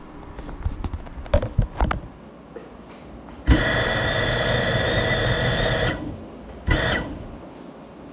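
Small FPV quadcopter knocking and clattering as it comes down. About three and a half seconds in, its motors give a steady whine for about two and a half seconds, then a short burst a second later, while the drone sits still on the floor.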